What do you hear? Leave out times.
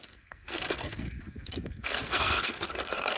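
Rustling and crinkling of a dark cloth bag as a gloved hand rummages through the rough gemstones inside it, in irregular bursts with a few sharp clicks of stones knocking together.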